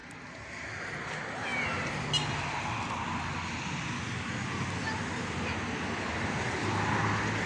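Road traffic on a city street: cars passing, with engine and tyre noise that swells after about a second and holds steady, growing slightly louder near the end as a car goes by.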